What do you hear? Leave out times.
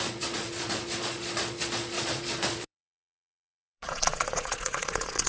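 Chocolate milkshake sloshing and splashing inside a plastic water bottle as it is shaken hard.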